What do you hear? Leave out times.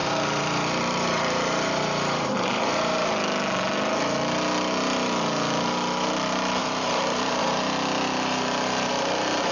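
Mud truck's engine revving hard through open exhaust stacks as it ploughs through deep mud, its pitch rising and falling, with crowd voices behind it.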